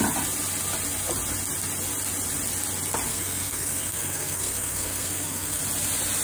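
Turkey sizzling steadily as it fries in a nonstick pan over a gas burner, with a few faint ticks and crackles.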